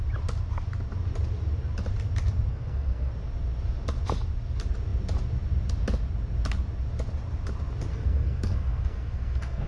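Irregular light clicks, two or three a second, like keys being typed, over a steady low hum.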